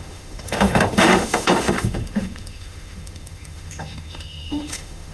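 Fishing reel being cranked, a run of ratchety clicks and rattles lasting about a second and a half, followed by faint handling sounds.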